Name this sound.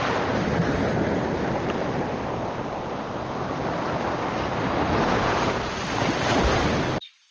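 ocean waves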